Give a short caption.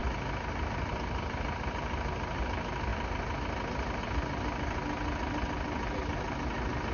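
Van engine idling steadily, with a faint steady high tone over it.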